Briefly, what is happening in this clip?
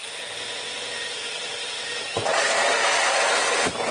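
Cordless drill spinning a 2 3/8-inch hole saw into a wooden cabinet panel.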